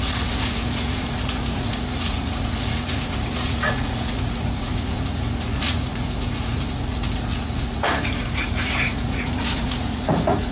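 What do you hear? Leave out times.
Scallions, garlic and ginger sizzling in olive oil in a stainless steel frying pan, with a wooden spoon scraping and knocking against the pan in short irregular strokes as they are stirred.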